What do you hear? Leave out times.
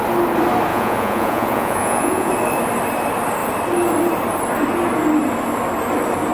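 Series 700 Shinkansen bullet train running into the station: a steady rumble of wheels on rail, with faint wavering tones over it.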